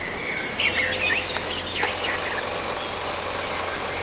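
Outdoor ambience with a few short bird chirps in the first half, over a steady low hum and background hiss.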